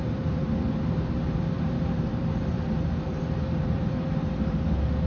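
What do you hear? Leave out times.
Steady low mechanical hum with a faint constant tone. No spray is heard.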